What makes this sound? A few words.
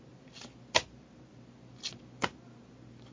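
trading cards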